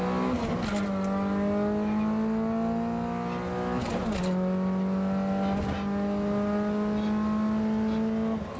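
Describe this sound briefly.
Honda H23A 2.3-litre four-cylinder, heard from inside the cabin, pulling hard through the gears: the revs climb and drop back at each upshift.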